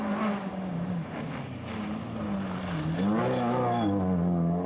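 Fiat Punto 2 Sporting's 1.4 16v four-cylinder engine revving hard as the rally car slides on gravel, with gravel spraying from the tyres. The engine pitch dips about three seconds in, then climbs again.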